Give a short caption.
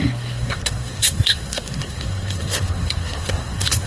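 A child eating grilled chicken: scattered sharp clicks and smacks of biting, chewing and pulling meat off the bone.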